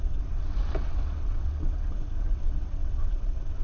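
Jeep engine idling, heard from inside the cab as a steady low rumble, with one short, faint knock about a second in.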